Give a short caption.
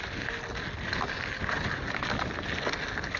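Wind buffeting the microphone and the rolling noise of a bicycle riding along the road, with many small clicks and rattles scattered through it.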